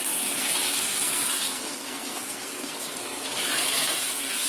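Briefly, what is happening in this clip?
Water splashing and sloshing in a dipper.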